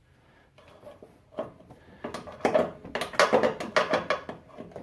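Irregular clicks, clanks and knocks of hands and tools working on the Ford Explorer's front suspension parts around the strut top and upper control arm. They start sparse about one and a half seconds in and become a dense, louder run from about two seconds in.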